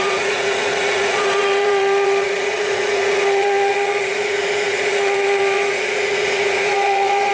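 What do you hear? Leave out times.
CNC router's HSD spindle running with a steady whine while its bit carves grooves into a wooden panel.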